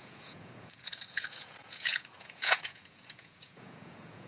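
Cardboard trading cards being handled and slid across one another as a stack is worked through: a run of crisp rustles and flicks over a couple of seconds, loudest about two and a half seconds in.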